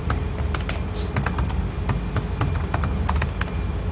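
Typing on a laptop keyboard: irregular keystrokes, a few a second, over a steady low hum.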